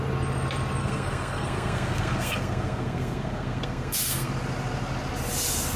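City transit buses running at a stop, a steady low engine hum, with short hisses of released compressed air, the loudest about four seconds in and another at about five and a half seconds.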